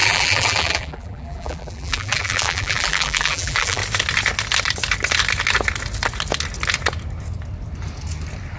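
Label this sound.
clay pebbles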